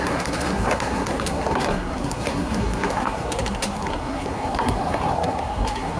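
Wind rumbling on the microphone in a small fishing boat, with scattered light clicks and knocks.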